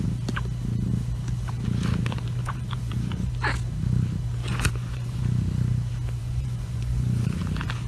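A mother cat purring steadily while her newborn kittens nurse, the purr swelling and fading in slow waves. Small soft clicks are scattered through it, with one sharp click a little past halfway.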